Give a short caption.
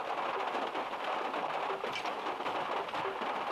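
Heavy rain falling on the metal roof of a VW Beetle, heard from inside the car: a steady, dense patter of drops.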